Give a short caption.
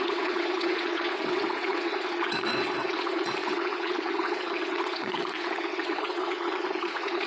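Potato fries deep-frying in hot oil in a pan: a steady sizzle of many fine crackles and pops, over a steady low hum.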